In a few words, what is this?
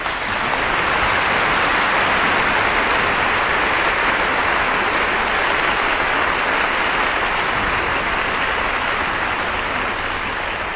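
audience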